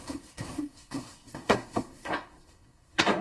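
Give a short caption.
Walnut kernels in a plastic bag being crushed under a wooden rolling pin on a wooden board.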